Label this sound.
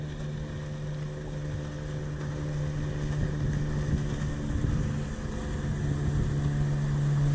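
boat engine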